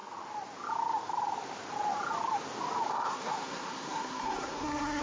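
Forest ambience fading in from silence: a steady hiss with short, warbling animal calls. A low steady tone with overtones begins about four and a half seconds in.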